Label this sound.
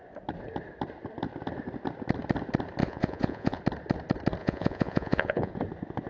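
paintball marker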